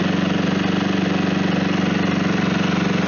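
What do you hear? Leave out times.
Genuine Buddy 125 scooter's 125cc four-stroke single idling steadily through a new Prima stainless exhaust. The owner thinks it might have an exhaust leak.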